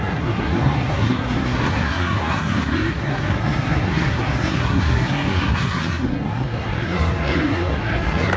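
Engines of several motocross bikes racing around the track, revving up and down, loud and continuous.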